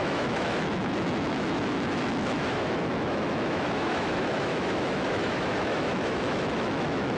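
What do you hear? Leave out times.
Steady, loud rush of freefall wind buffeting the camera microphone during a tandem skydive.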